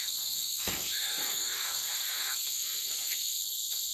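Steady, high-pitched shrill chorus of forest insects, several pitches held at once, with a single brief knock about a second in and another near the end.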